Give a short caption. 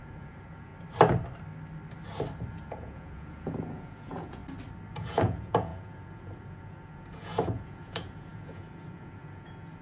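Kitchen knife chopping daikon radish and carrot on a wooden cutting board.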